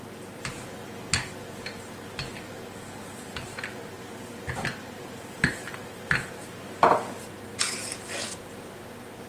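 Kitchen dishes and utensils clattering: a string of light knocks and clinks at irregular intervals, the loudest a duller knock about seven seconds in, followed by a brief scraping noise.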